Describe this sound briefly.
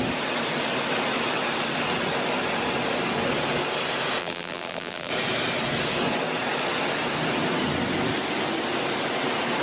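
High-pressure wash wand at a self-service car wash, spraying a jet of water onto a car's alloy wheel and tyre: a steady, loud hiss of spray.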